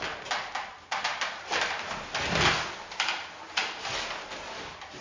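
Knocks, bumps and scraping of a large wooden frame being handled and lowered by hand, several separate knocks spread over a few seconds.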